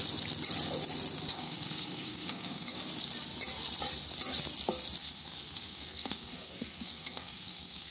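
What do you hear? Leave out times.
Sliced onions sizzling in hot oil in a kadai, stirred with a spatula that scrapes and taps against the pan now and then.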